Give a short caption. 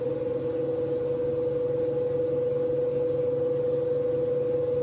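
Victron MultiPlus-II 5 kVA inverters under a heavy load of about 8.6 kW, their cooling fans spinning up over a steady hum. The noise grows gradually louder.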